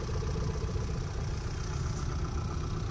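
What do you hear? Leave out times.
Hyundai Santro Xing's four-cylinder petrol engine running, heard from the open engine bay.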